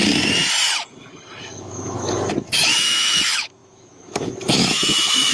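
Cordless impact driver run in three short bursts of motor whine, backing old screws out of a metal roof seam. The last burst is the longest and winds down as it stops.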